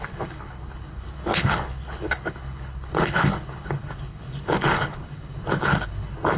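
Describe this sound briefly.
A small kitchen knife cutting on a ceramic plate.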